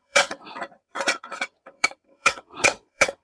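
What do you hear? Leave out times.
Hammer tapping a thin rusty steel plate wrapped around a pipe on a wooden stump, curling it into a round sleeve to patch a car's broken exhaust flex pipe.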